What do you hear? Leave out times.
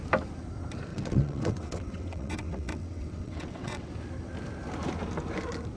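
Gill net being hauled by hand over the side of a wooden boat: water splashing and dripping off the mesh, with irregular knocks and clicks as net and floats come aboard, over a steady low hum.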